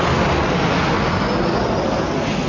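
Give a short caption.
Steady, loud rushing noise of a vehicle on the move.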